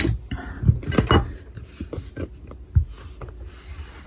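Small clicks and taps of a trading card being fitted into a clear plastic card stand and set down on a table, the sharpest click about one and a half seconds in.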